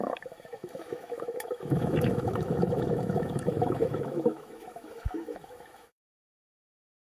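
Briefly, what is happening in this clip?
Pool water splashing, gurgling and bubbling around a swimmer, picked up by a camera in a waterproof case at and below the surface, so the sound is muffled.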